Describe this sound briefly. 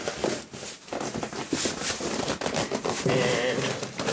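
Cardboard shipping carton being handled: flipped over, slid across the workbench and its flaps pulled open, with irregular cardboard scraping, rubbing and knocks.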